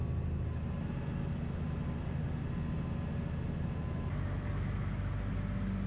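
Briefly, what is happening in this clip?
Engine of farm machinery running steadily.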